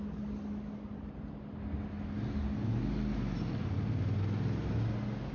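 Road traffic rumbling steadily, growing louder about two and a half seconds in as a vehicle passes and easing off near the end.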